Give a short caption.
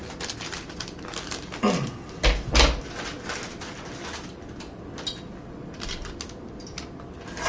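Kitchen scissors snipping and crinkling a plastic bag of frozen vegetables, with scattered clicks and rustles.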